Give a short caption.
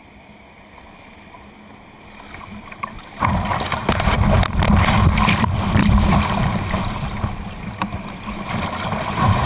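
Kayak on calm river water, with only a few faint ticks for most of the time.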